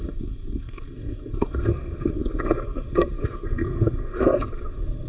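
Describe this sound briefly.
Underwater water noise from a swimming camera: muffled sloshing and gurgling with scattered clicks and a few sharp knocks.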